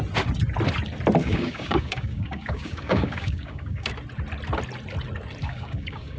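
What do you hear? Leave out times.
Wind rumbling on the microphone over water on a small boat, with scattered small knocks and clicks.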